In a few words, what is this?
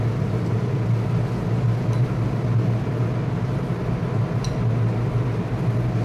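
cooking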